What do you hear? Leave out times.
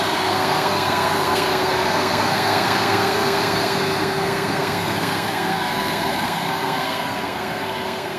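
Mitsubishi Fuso Fighter tanker truck driving past at close range, its diesel engine and tyres growing louder as it approaches.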